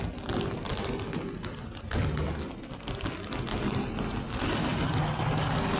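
Footsteps on wet paving stones, short sharp steps at a walking pace, over a faint low hum.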